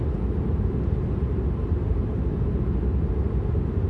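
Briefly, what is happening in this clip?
De Havilland Canada Dash 8-400's Pratt & Whitney Canada PW150A turboprop running at low power on the ground, its propeller turning slowly. Inside the cabin it is heard as a steady, deep drone.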